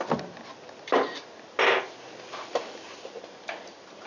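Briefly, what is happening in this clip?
Scattered short wooden knocks and clicks as a model field cannon on its spoked wheels is handled and adjusted on a wooden bench.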